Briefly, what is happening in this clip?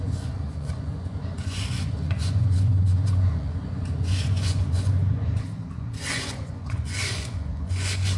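Peeler knife (dao bào) shaving thin slices off a peeled green banana.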